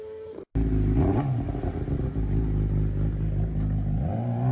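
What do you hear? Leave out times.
Superbike engines.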